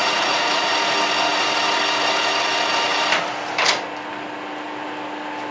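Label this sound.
lathe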